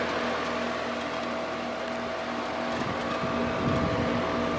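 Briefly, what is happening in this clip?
Outdoor unit of a new Goodman two-stage heat pump running in heat mode: a steady hum with a few steady tones over the even rush of the condenser fan.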